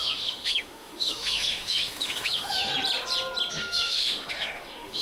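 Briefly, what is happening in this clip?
Farmyard birds: chickens clucking now and then over a constant, dense high-pitched chirping and tweeting of birds.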